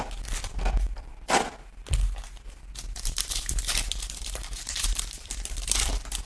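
Foil trading-card packs crinkling and being torn open by hand, a string of short crackles and rips.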